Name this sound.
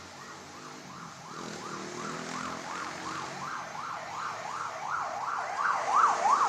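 ambulance siren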